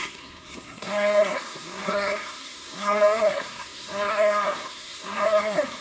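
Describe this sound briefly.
Livestock calling.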